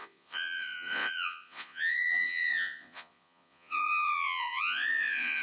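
A toddler's high-pitched squeals: three drawn-out cries, the last one dipping in pitch and then rising.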